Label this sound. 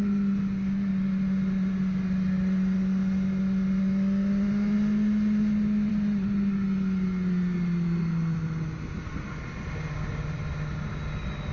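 motorcycle engine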